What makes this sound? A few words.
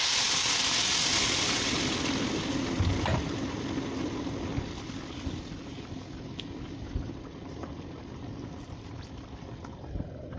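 frying food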